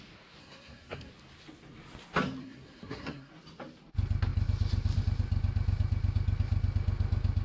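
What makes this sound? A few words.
utility vehicle engine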